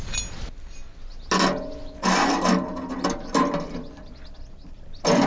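Four metallic clanks, each ringing briefly after the strike.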